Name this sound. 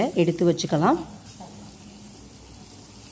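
frying food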